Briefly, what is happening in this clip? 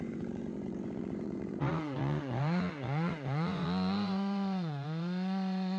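Two-stroke chainsaw running at high revs.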